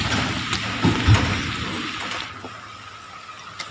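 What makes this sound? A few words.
rain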